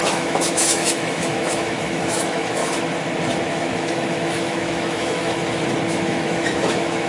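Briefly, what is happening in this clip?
Occasional sharp metallic clinks and clanks, spread irregularly, as metal hand tools and parts are handled, over a steady low hum.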